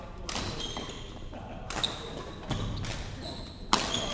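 Badminton rackets striking a shuttlecock: four sharp hits about a second apart, with shoe soles squeaking briefly on the wooden court floor, echoing in a large hall.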